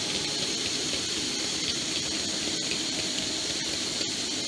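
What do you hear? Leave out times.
Z-scale model trains running on the layout: a steady high hiss and whine of tiny motors and wheels on the track, with scattered faint clicks.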